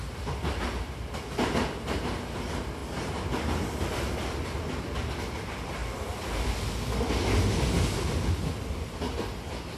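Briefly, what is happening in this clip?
Running noise inside a Hankyu 1000-series commuter train car under way.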